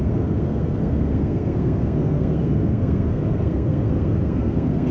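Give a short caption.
Steady low rumble of a Boeing 787-9 airliner, engine and airflow noise heard from inside the cabin, holding level and pitch throughout.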